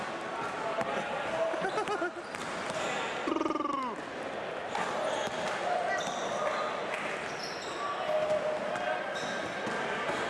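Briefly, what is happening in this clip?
Basketballs bouncing on a hardwood court in a large echoing hall, repeated thuds with voices in the background.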